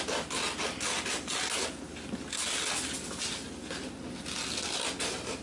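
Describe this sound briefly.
Scissors snipping through a sheet of paper to cut out a circle: a run of short, quick cuts with the paper rustling as it is turned, and a couple of brief pauses.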